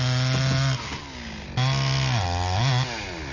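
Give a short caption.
Gas chainsaw bucking felled tree trunks, its engine revving up and down repeatedly as it cuts and eases off.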